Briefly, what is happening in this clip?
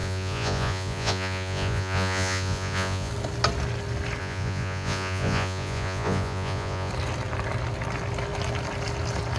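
Beef and broccoli sizzling in a hot nonstick wok as they are stir-fried with a wooden spatula.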